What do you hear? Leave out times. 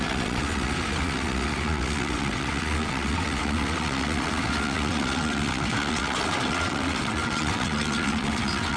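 Heavy diesel earthmoving machinery running steadily under load, with scattered knocks and clatter of rock.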